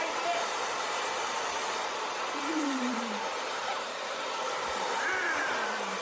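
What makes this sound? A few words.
hair dryer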